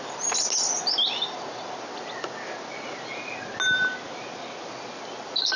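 Birds chirping intermittently, with a single ringing clink about three and a half seconds in: a metal spoon striking a ceramic bowl while stirring.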